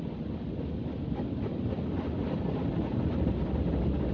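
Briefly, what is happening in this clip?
Rotating SofTecs wash brushes of a WashTec SoftCare 2 Pro car wash scrubbing wet and foamy over the car body, heard from inside the cabin: a dense, loud swishing with a fine rapid patter of brush strands on glass and panels.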